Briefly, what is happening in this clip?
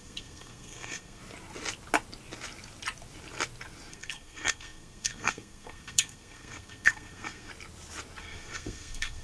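Close-up mouth sounds of biting into and chewing a ripe apricot, with many short clicks throughout.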